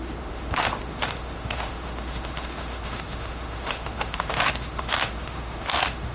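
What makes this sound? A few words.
puzzle cube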